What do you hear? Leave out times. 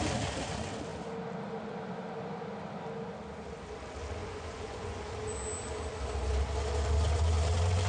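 Motor-driven metal shaft spinning, with a loud continuous rushing whir.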